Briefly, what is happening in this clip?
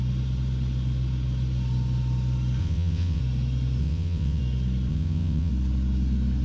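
Diesel engine of a mini hydraulic excavator loading a dump truck, running steadily.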